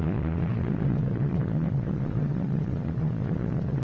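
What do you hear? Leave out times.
Atomic bomb air burst.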